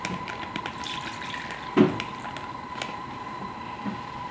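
Red wine poured from a glass measuring cup into a plastic zip-top bag, a trickling fill with small clicks and one louder knock about two seconds in.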